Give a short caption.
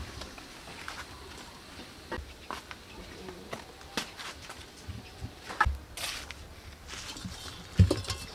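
Voices talking.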